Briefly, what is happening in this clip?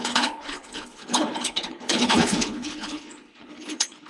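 Wooden well windlass being turned, its iron chain rattling and clinking over the log drum as the bucket goes down the shaft.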